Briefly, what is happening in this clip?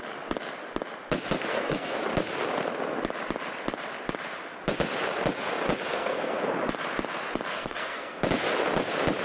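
Weco 7380 Mortal, an 80-shot compound firework cake, firing.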